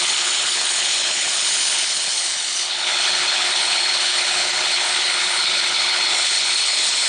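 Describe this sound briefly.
Work Sharp electric belt knife sharpener running with its coarse red abrasive belt, a steel kitchen-knife blade held against it and grinding.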